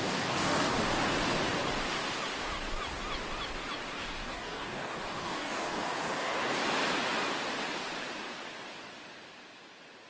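Sea surf washing on a beach, swelling twice and then fading out toward the end. A short run of quick chirps is heard in the middle.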